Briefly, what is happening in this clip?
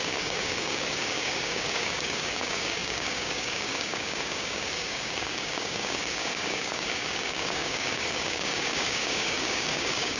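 Steady rain falling on a surface, an even hiss with scattered drop ticks.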